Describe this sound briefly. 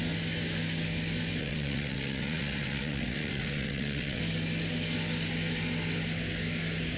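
Electric sheep-shearing plant running steadily while a lamb is shorn: an even mechanical hum from the overhead gear and down-tube-driven handpiece, with a steady hiss above it as the cutter works through the fleece.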